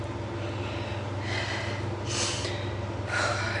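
A woman breathing heavily, with two audible breaths in the middle and near the end, over a steady low hum; she is shaking and worn out from 117-degree heat.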